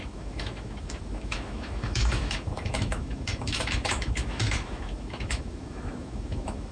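Computer keyboard typing: light, irregular keystrokes, with two louder clacks about two and four and a half seconds in.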